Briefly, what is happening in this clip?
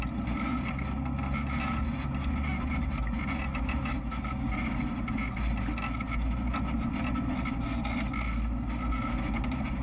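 Side-by-side UTV's engine running at a fairly steady speed while it drives a dirt trail, with a strong low rumble.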